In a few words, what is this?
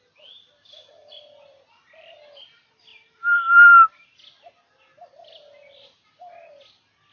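whistle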